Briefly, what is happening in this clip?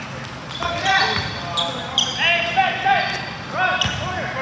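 Game sounds on an indoor hardwood basketball court: players' voices calling out in the large gym, the ball bouncing and shoes on the floor.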